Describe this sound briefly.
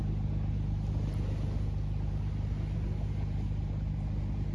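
Steady low motor rumble with a constant hum, even in level throughout, with a few faint clicks over it.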